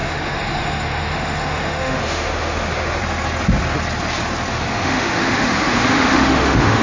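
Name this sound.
garbage truck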